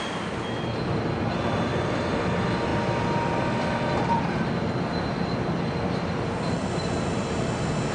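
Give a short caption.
Steady factory-floor machinery noise in a truck assembly plant: a continuous mechanical rumble with faint high whines over it.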